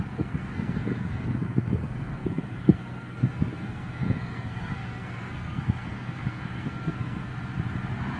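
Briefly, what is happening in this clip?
Tractor diesel engines working at a distance in a soft paddock while a stuck Case IH CVX130 is recovered, with whining tones that drift up and down.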